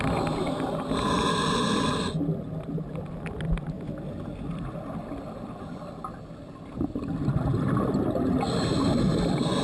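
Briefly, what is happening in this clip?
Scuba diver breathing through a regulator underwater.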